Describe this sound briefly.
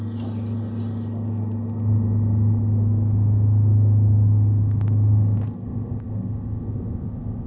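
Electric commuter train running, heard from inside the passenger car: a steady low rumble of the wheels and running gear.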